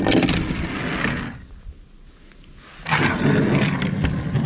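Die-cast toy car clicking onto a plastic board and rolling down it with a rumble for about a second and a half, then rolling again as it is pushed by hand, about three seconds in.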